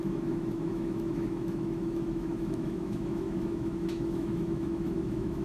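Klarstein AeroVital 5.4-litre air fryer running just after being started to cook at 200 °C, its fan giving a steady hum with one clear tone.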